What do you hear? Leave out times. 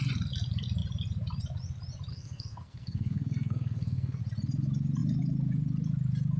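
Motorbike engine running steadily at low revs.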